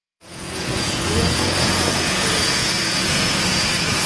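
De Havilland Canada DHC-6-300 Twin Otter's two turboprop engines running, a steady high whine over a broad rush of propeller noise, fading in about half a second in.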